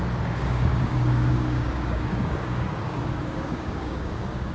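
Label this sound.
traffic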